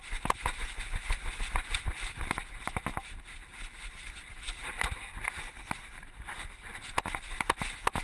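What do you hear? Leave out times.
A GoPro camera dangling from a corgi's collar knocking and rattling as it swings and bumps with the dog's movement, in irregular clusters of sharp knocks over a steady rustling hiss.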